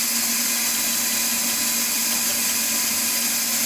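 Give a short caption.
Chiron FZ08S 4-axis vertical machining center running: a steady mechanical whir with a high hiss and a few steady tones.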